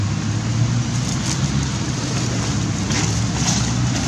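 A motor running with a steady low hum, holding an even pitch, with a few faint brief rustles over it.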